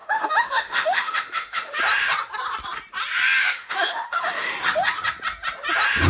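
Laughter: a quick run of snickering and chuckling, with a loud low boom about five and a half seconds in, after which the sound cuts off abruptly.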